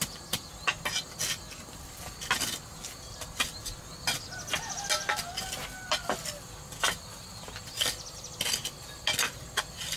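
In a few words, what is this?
knocking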